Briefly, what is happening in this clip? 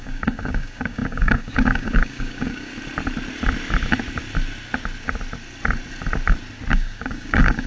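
Sport ATV's engine running under way over rough, rocky ground, with frequent short knocks and rattles from the bumps.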